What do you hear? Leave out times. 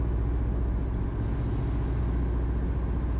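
A fishing boat's engine running steadily: a low, even drone.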